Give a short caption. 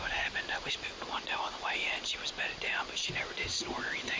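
A man talking in a whisper throughout, with hissing consonants.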